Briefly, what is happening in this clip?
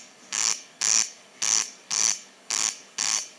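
Corncrake giving its rasping "crex crex" call.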